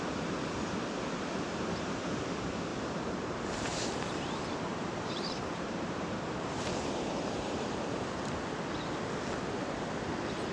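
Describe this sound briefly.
Steady rushing of a fast river current flowing past, with a few faint clicks.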